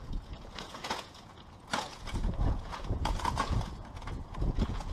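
Steel armour clanking and weapons striking armour as two armoured fighters trade blows and grapple: an irregular run of sharp metallic clanks over heavy thuds.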